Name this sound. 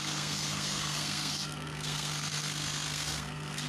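tyre buffer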